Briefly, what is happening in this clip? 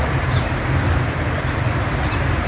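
Steady low rumble of distant vehicles, with a few faint bird chirps.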